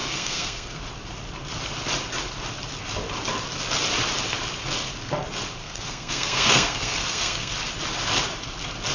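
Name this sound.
plastic wrap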